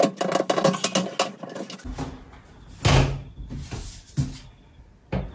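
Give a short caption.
A plastic toilet seat and lid being handled and shifted into place over a bidet attachment: a quick run of small clicks and rattles.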